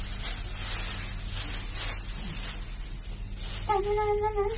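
Clear plastic sheet rustling and crinkling in a series of swishes as it is spread out by hand. Near the end a voice holds a steady note for about a second.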